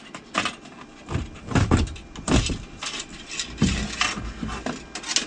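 Irregular metallic clicks, rattles and knocks as an A320 avionics extract fan and its metal mounting clamps are handled and the fan is worked free of its mounting, with a few duller thumps around the middle.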